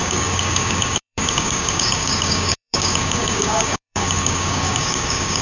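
Computer mouse scroll wheel clicking in quick runs, about five light clicks a second, over a steady electrical hum and hiss. The sound cuts out to silence for a moment four times.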